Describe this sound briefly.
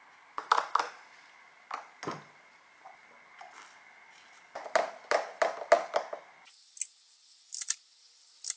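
Typing on a computer keyboard.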